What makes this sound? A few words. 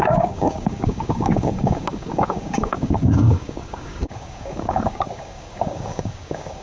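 speargun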